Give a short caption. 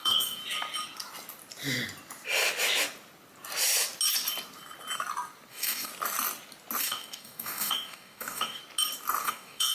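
Chopsticks and a fork clinking and scraping against ceramic bowls during a noodle meal, many short clinks, some with a brief ring, mixed with noodles being slurped.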